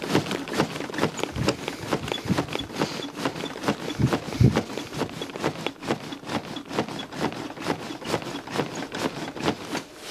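Chest compressions on an Ambu CPR training manikin: a fast, even series of knocks and clicks.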